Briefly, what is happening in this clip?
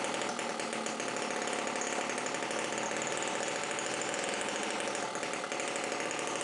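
A 2.6 cc miniature four-stroke gasoline model engine running steadily at high speed while its carburetor needle is adjusted.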